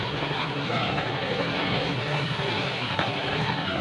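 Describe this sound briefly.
Sawmill machinery running steadily: the hum of an engine-driven saw under a dense, even hiss, with no pauses or changes.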